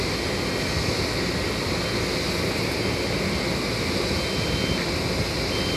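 Heavy truck's diesel engine running steadily as it reverses a long multi-axle lowboy trailer at walking pace. In the second half a faint high reversing beep sounds at intervals of about a second and a half.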